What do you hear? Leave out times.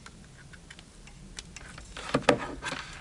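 Scattered small clicks and taps of an antenna cable and connectors being handled as a cell signal booster is switched to a different antenna.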